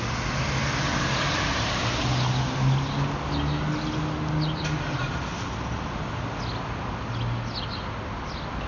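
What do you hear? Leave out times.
Ford Super Duty fire truck's engine running at low speed as it creeps out of the station bay, with a steady rumble underneath.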